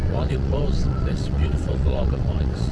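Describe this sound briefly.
Cabin noise of an Airbus A320-family jet airliner on final approach.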